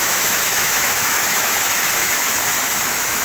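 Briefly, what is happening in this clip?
Small rocky stream running, a steady rush of water over stones.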